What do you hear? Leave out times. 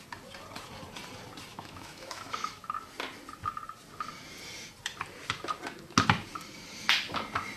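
Hands handling a plastic electric drill on a cloth-covered workbench.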